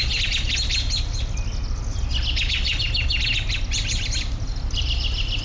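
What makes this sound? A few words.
songbird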